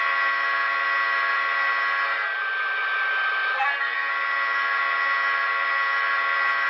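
Paragon 4 sound decoder in an HO-scale EMD GP35 model playing the locomotive's multi-chime air horn through its onboard speaker, in two long blasts: the first ends about two and a half seconds in, and the second starts about a second and a half later and holds to the end. The horn has a slightly fouled chord.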